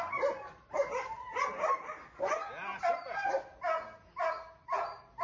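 A dog barking over and over in short, yelping barks, about two a second.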